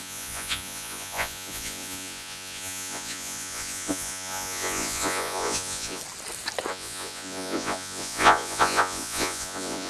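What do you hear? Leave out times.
Slices of grilling cheese sizzling on an electric grill plate, a steady hiss. Over it come close-miked chopstick clicks and chewing.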